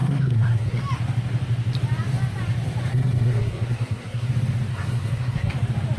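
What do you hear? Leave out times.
A motor engine running nearby.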